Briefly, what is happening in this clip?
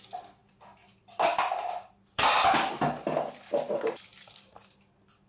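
Toy AWM sniper rifle being cocked by hand and fired.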